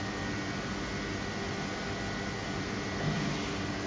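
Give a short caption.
Automated panel storage system running.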